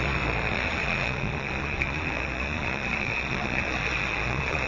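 Sea water rushing and splashing along the hull of a racing trimaran moving under sail, with wind on the microphone; a steady rushing noise.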